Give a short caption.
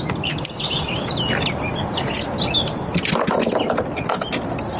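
Songbirds chirping in quick repeated series, over an even wash of water and wind noise.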